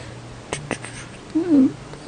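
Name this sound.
room tone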